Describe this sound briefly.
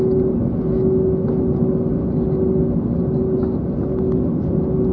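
Cabin noise of an Airbus A321neo taxiing, heard from a seat over the wing: a steady low rumble from its Pratt & Whitney PW1100G geared turbofans at taxi power, with an even, steady hum over it.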